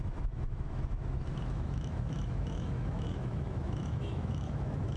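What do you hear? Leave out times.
Busy street traffic: a steady low rumble of passing vehicles.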